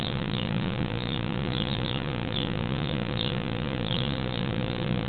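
Steady hum of the refrigerator's fan running, with faint short high chirps at irregular spacing in the background. The compressor stays off between start-relay clicks, the sign of a bad start relay that fails to start it.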